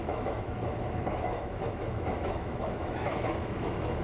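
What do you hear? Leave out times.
Ex-Tokyu 7000 series electric train running steadily along the track, heard from inside the driver's cab: a continuous low rumble of wheels and running gear, with scattered clicks as the wheels cross rail joints.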